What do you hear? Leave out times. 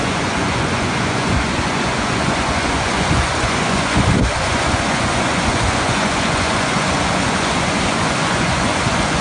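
Steady rushing of a fast mountain stream tumbling over boulders in whitewater cascades.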